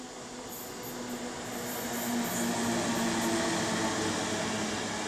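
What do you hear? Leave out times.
EP09 electric locomotive and its passenger carriages rolling by at close range as the train comes into the station: steady wheel-on-rail noise with a low hum.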